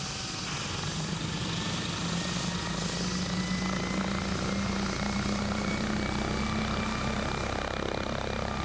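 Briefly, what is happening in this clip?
MD 902 Explorer twin-turboshaft NOTAR medical helicopter running on the ground with its main rotor turning.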